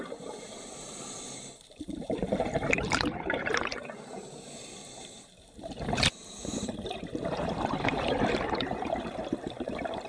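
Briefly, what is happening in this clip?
Scuba regulator breathing heard underwater.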